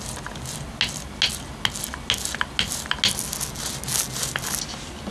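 A small glue roller worked back and forth over a strip of olive wood to spread wood glue: a run of sharp clicks and taps, about eight in two seconds, then a brief rustling hiss.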